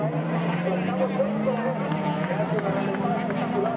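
Motorcycle-engined carcross buggies running past on a dirt track, their engine note rising a little mid-way, with a voice heard underneath.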